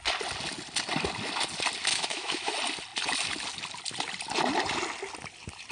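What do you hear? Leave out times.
A hooked fish thrashing at the water's surface on a fishing line, splashing again and again in surges, with water sloshing around a person wading through shallow river water.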